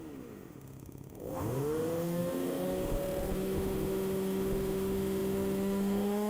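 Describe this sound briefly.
Echo (Kioritz) two-stroke brush cutter engine idling.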